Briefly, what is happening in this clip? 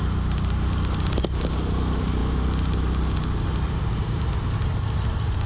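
Motorbike engine running at riding speed, its note shifting slightly, under a steady rush of wind and road noise.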